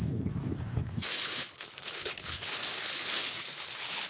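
Wind buffeting the microphone of a hand-carried camera as the operator walks, then an abrupt switch about a second in to a steady hiss with handling and rustling noise.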